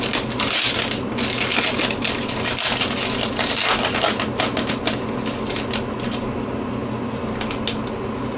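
Foil wrapper of a football trading-card pack crinkling as it is torn open by hand, a run of sharp crinkles over the first few seconds. It goes quieter as the cards are drawn out.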